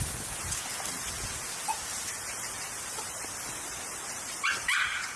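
A low rumble fades out in the first half-second. Near the end a dog gives two short, high yips in quick succession.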